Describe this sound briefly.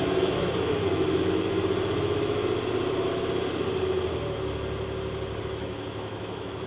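Orion VII NG transit bus's Cummins ISL inline-six diesel and Allison B400R automatic transmission running while the bus drives, the engine note rising and dropping several times with changes in speed and gear.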